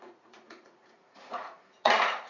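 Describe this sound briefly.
Hand screwdriver backing out the screws of a motherboard's CPU cooler clip mounts, with small clicks and rattles of metal and plastic parts.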